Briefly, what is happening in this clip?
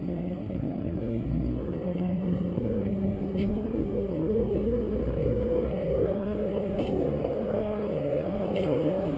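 Ford Y-block V8 running on an engine dyno, loud and steady at a held speed.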